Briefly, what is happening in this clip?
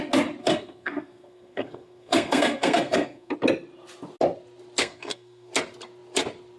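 Column gear shifter and cable shift linkage of a 6R80 automatic being worked through the gears: irregular clicks and clunks from the detents and linkage, sometimes in quick runs, over a faint steady hum.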